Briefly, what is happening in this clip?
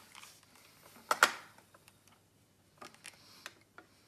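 Handling noise from a hand carder and wooden spinning wheel.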